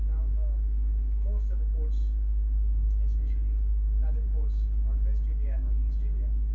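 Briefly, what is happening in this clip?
A boat's engine running with a steady, very loud deep drone that fills the wheelhouse, heavier than the voices over it.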